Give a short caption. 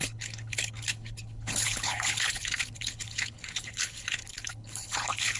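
Sea urchin shells being cracked and pried open by hand and with a small knife.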